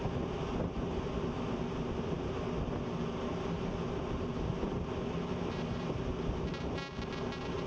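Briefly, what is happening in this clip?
Steady loud rumble with a low, even hum: machinery and wind noise aboard a ship under way at sea.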